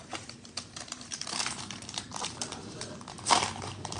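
Foil wrapper of a 2021 Panini Prizm football card pack crinkling and tearing as it is picked up and ripped open by hand. The crackling is loudest a little past three and a half seconds in.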